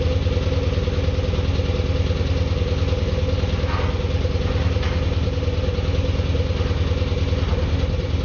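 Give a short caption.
Grove crane's Onan propane engine idling steadily. A few brief knocks are heard over it.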